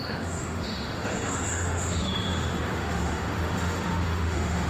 Isebek-Kanal, Kaiser-Friedrich-Ufer, Hamburg, Deutschland - canal ambience
Hamburg, Isebek-Kanal at Eimsbütteler Brücke, late morning in spring, ambience /w birds (Robin & others), waves of traffic from above, two paddlers
(Sony PCM D50, Primo EM272)